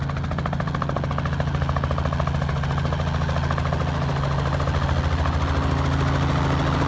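Light helicopter with a two-bladed main rotor coming in low to hover over a helipad: steady engine and rotor sound with a fast, even chop of the blades, growing a little louder. It cuts off abruptly near the end.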